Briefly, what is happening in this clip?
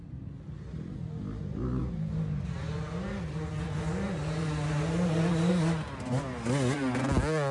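Enduro dirt bike engines revving on a hill climb, the pitch surging up and down as the riders work the throttle.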